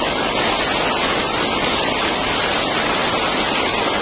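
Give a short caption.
Steady rain during a thunderstorm, an even loud hiss with no thunderclap.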